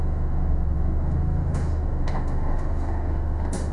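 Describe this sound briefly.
Inside a moving city bus: the engine's steady low drone with frequent small rattles and clicks from the bodywork.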